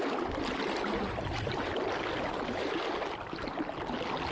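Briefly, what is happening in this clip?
Water of a shallow stream rushing and burbling over rocks, steady with uneven swells.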